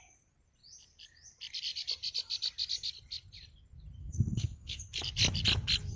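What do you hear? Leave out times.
Nestling songbirds begging in repeated bursts of rapid, high-pitched chirps while an adult brings food to the nest, with a steady high insect buzz behind.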